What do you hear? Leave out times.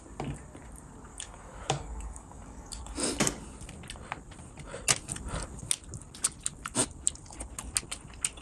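Chewing a mouthful of rice and fish curry eaten by hand, with many short, irregular sharp mouth clicks.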